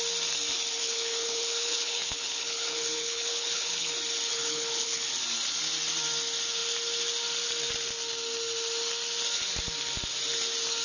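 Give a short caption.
Upright vacuum cleaner running over carpet with a steady motor hum and rushing airflow, while bits of crunchy debris are sucked up in scattered sharp clicks and crackles.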